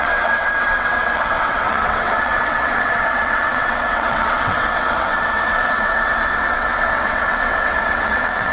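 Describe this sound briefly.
HO-scale model train running on the layout.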